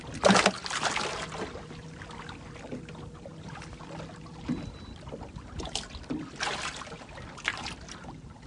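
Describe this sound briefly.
Ambience on a small fishing boat on the water.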